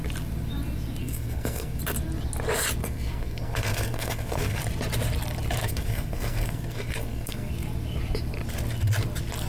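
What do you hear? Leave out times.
A person chewing a mouthful of chicken bacon Swiss sandwich close to the microphone: soft scattered mouth clicks and crunches over a steady low hum.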